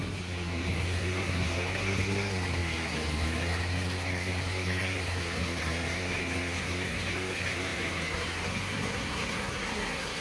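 Toyota Land Cruiser engine running low and steady as the SUV crawls slowly off-road, over the continuous rush of a mountain stream. The engine hum fades away near the end.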